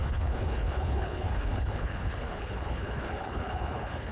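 Crickets chirping at night, a short high chirp repeating about twice a second, over a steady low rumble.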